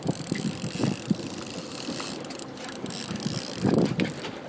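Trolling reel clicking and ticking irregularly while a hooked king salmon is fought on the rod, over steady wind and water hiss, with a louder patch about four seconds in.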